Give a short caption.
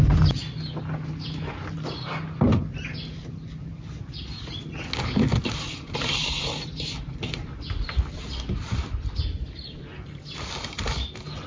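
Bowls and containers being handled on a wooden table.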